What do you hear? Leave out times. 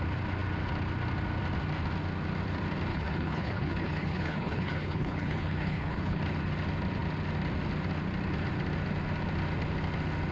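Predator 420cc 13 hp single-cylinder engine driving a longtail mud motor, running steadily at an even throttle.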